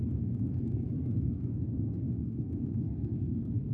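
Steady, loud low rumble inside the cabin of a Boeing 787 on its takeoff roll: the engines at takeoff thrust together with the wheels rolling fast on the runway.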